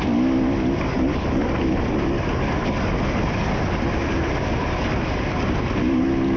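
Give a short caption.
Enduro dirt bike's engine running under way, heard from onboard the moving bike, over a constant rush of wind and track noise. Its pitched note comes through in short spells as the throttle is worked.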